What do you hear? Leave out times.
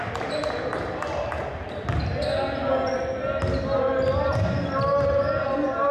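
A basketball bouncing on a hardwood gym floor during play, with players and spectators calling out and shouting in the echoing hall.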